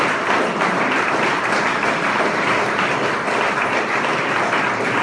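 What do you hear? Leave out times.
Audience applauding steadily and densely.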